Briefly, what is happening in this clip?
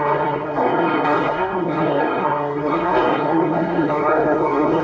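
The church bells of the Liebfrauenkirche in Ravensburg ringing together in a full peal, many strikes overlapping in a steady, unbroken stream of ringing tones.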